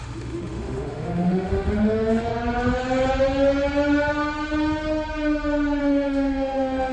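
Coded Model 5 electromechanical fire siren starting up for a test, with a click just before it: its tone winds up in pitch over about four seconds and then holds near full speed with a slight waver. It sounds a steady tone because its 1960s fire alarm controller cannot pulse it.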